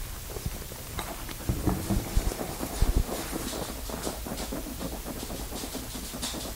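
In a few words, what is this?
drinking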